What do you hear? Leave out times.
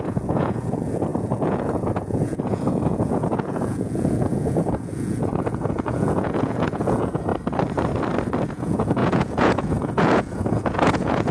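Wind rushing and buffeting over the microphone of a moving motorcycle, a loud rough roar with the bike's engine and road noise underneath.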